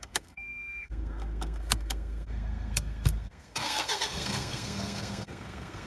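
Ignition key clicking in the lock and a short beep, then a Toyota Fortuner's engine cranks, starts about half a second in and runs at a steady idle. Near the end the idling engine is heard up close at the tailpipe, louder.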